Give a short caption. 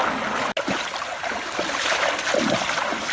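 Shallow river water rushing over stones.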